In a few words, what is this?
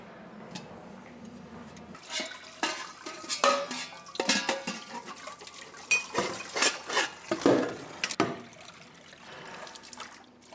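dishes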